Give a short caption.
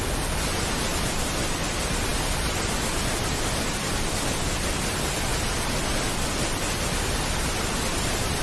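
Waterfall: a steady, loud rush of falling water, an even hiss spread from deep to very high pitches, with no changes or separate events.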